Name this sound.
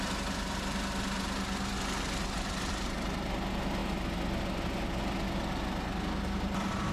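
car engine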